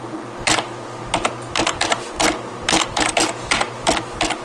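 Computer keyboard being typed on: an uneven run of key clicks, about four a second, as a password is entered.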